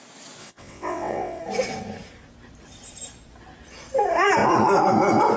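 Dog whining and crying: a short run of wavering cries about a second in, then a longer, louder run of wavering cries from about four seconds in.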